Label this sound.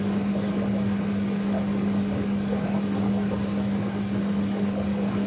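washing machine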